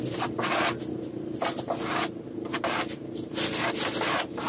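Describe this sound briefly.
A rag rubbed and scraped over a plywood surface in short, irregular strokes.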